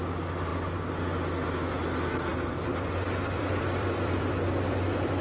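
Steady low droning noise with a constant deep hum.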